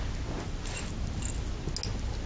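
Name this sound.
Lego pieces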